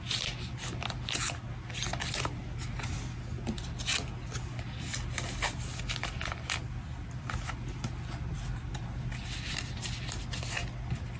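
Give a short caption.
Photocards being slid into the clear plastic sleeves of a small collect book: irregular crisp clicks and crinkles of stiff plastic pockets and card edges, over a steady low hum.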